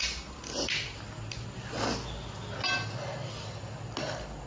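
Someone eating panipuri close to the microphone: scattered sharp mouth clicks and smacks, about five over a few seconds, with a brief murmur of a voice near the middle.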